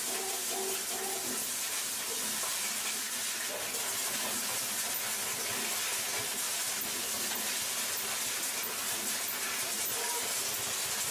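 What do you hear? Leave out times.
Laser cutting machine hissing steadily as its cutting head's assist-gas jet cuts sheet metal.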